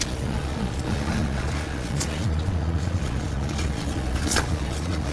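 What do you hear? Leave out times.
Steady low hum inside a parked car, with scattered small clicks and knocks of someone reaching around the seats to pick up a dropped card.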